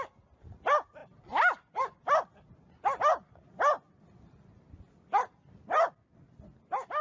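Corgi barking repeatedly in short, high-pitched barks, about a dozen in irregular bunches, with a pause of a second or so about halfway through.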